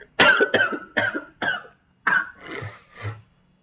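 A person coughing in a fit, about seven sharp coughs in quick succession, the first four the loudest and closest together.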